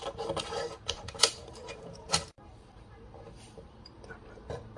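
Small clicks, crackles and rubbing from hands working a tablet blister pack and a hard ring-shaped dog treat on a wooden tabletop, with two sharp snaps about a second apart near the middle as a tablet is pressed out and pushed into the treat.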